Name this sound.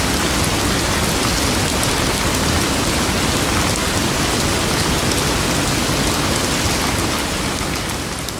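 rain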